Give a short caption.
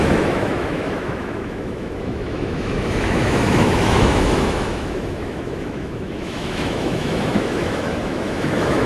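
Surf: waves breaking and washing back.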